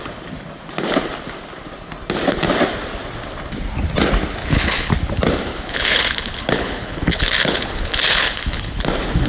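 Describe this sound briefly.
Aerial fireworks going off: a string of sharp bangs throughout.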